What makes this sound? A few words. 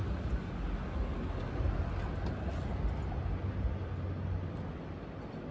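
ambient rumble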